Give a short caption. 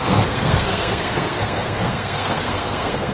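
Steady rush of wind and sea around a sailing catamaran running fast through big waves, with wind buffeting the microphone.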